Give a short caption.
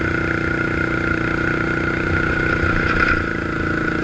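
A 1986 Honda FourTrax 350 ATV's single-cylinder four-stroke engine running steadily at cruising speed.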